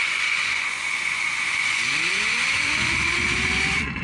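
Compressed-air blow gun hissing loudly as it blasts a fidget spinner. About two seconds in, a whine rises in pitch and levels off as the spinner speeds up; the air cuts off near the end, leaving the spinner whirring.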